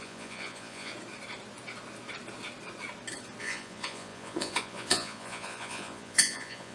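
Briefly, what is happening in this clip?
A metal spoon stirring cereal mix and cold water in a ceramic mug, with faint scattered clinks and scrapes.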